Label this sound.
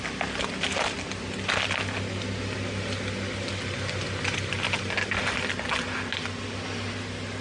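plastic packaging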